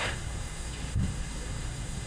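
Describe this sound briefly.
Handling noises from a small makeup product and its packaging.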